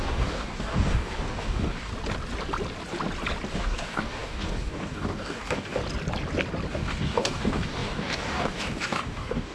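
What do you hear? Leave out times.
Water splashing and lapping against the hull of a Hobie Tandem Island sailing kayak under way, with wind buffeting the microphone.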